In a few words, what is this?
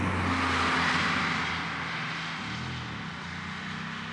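motorcycle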